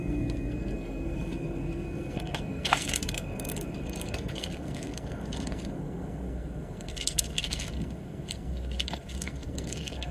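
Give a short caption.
Custom SVT-40 airsoft spring rifle, built on a Crosman M47, being handled.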